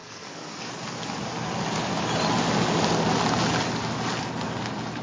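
A car's engine and tyres on a wet road, a rushing noise with a low hum underneath that swells as the car approaches and eases off near the end.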